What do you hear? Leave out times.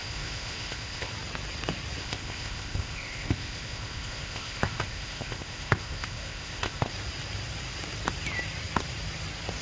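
Steady rain falling through tree foliage, with irregular sharp taps of drops hitting leaves and branches. A thin, steady high whine runs underneath.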